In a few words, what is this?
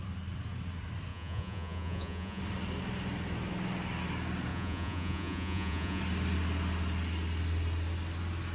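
vehicle engine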